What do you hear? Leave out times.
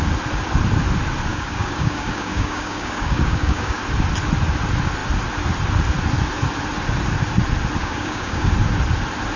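Moving air buffeting the microphone: an uneven, gusting low rumble over a faint steady hum.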